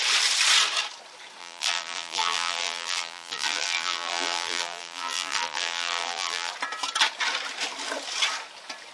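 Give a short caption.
Bamboo being chopped and split.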